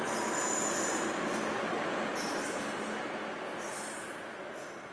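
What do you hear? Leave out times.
Series 9000 Alstom Metropolis metro train pulling out of the station and accelerating, its motors giving a rising whine over steady wheel and rail noise.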